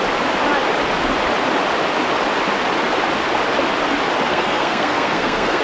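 Mountain river water running over rocky cascades: a steady, even rush that does not change.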